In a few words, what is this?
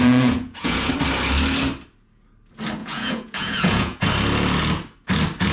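power drill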